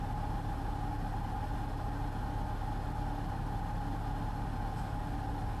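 Semi truck's diesel engine idling steadily, heard from inside the cab.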